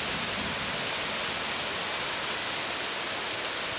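Heavy thunderstorm rain falling, a steady even hiss with no thunder.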